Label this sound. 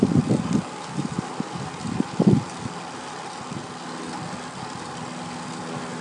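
wind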